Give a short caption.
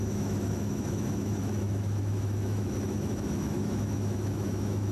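Cabin drone of a DHC-8 Q400's Pratt & Whitney PW150A turboprops and six-bladed propellers.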